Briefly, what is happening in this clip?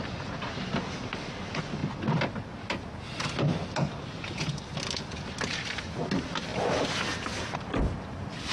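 Irregular sharp knocks and clicks.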